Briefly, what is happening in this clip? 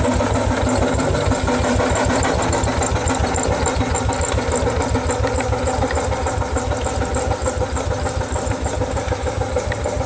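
5/8-scale Wood Brothers 22/70 steam traction engine under way, its steam engine beating in a fast, even rhythm.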